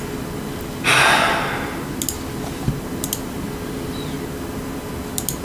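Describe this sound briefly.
Computer keyboard typing and mouse clicks.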